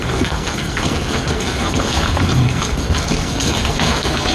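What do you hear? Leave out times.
Water dripping from a sandstone overhang after heavy rain: a steady patter of many separate drops landing on wet leaves and rock.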